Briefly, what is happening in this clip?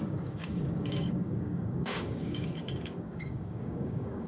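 Scattered metal clinks and taps as screws and an aluminium cover plate are handled while a radio unit's housing is being taken apart, over a steady low hum.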